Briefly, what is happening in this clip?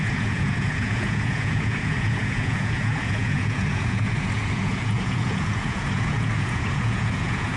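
Water rushing steadily over a concrete weir, an even roar of falling and churning water.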